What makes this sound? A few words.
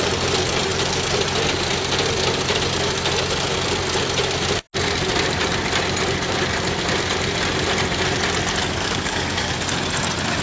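tractor engine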